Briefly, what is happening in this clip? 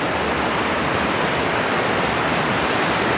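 Rushing water of a mountain river pouring in small cascades and whitewater over rock slabs.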